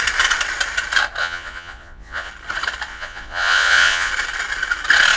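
Tamiya Stadium Thunder RC truck's stock Tamiya 540 brushed motor and enclosed gearbox running under throttle on a bench test, a high whine with gear chatter. The throttle eases off about a second in, comes back in about three seconds in, and it runs louder again near the end.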